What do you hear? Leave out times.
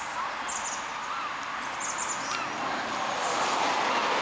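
Birds calling.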